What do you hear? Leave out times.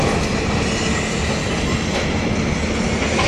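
Hyundai crawler excavator's diesel engine running steadily with clanking from its tracks and hydraulics.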